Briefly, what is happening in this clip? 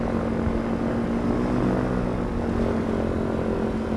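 Ultralight trike's engine and propeller running steadily while taxiing on the ground. The engine note steps up and down in pitch a few times with the throttle.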